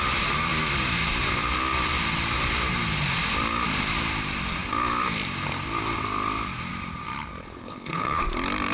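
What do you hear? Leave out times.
Honda CRF250R's single-cylinder four-stroke engine revving hard as the motocross bike is raced over a dirt track, its pitch climbing and falling again and again through the gears.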